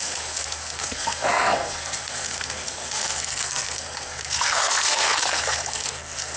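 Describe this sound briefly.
Hooked northern pike thrashing at the surface in shallow water: irregular splashes and sloshes.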